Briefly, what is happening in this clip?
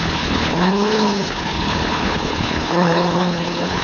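Suzuki 600 cc inline-four motorcycle engine powering an off-road buggy under way, its pitch rising and falling again and again as the throttle is opened and closed, with sudden drops in revs.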